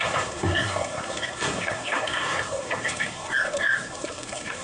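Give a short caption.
Young poultry peeping in short, repeated chirps while crowding and pecking at grain, with a few sharp taps and the rustle of feed.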